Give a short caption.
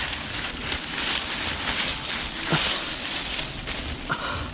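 Rustling and wind noise on the microphone.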